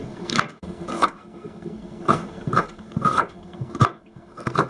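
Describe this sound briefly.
Kitchen knife cutting vegetables on a plastic cutting board.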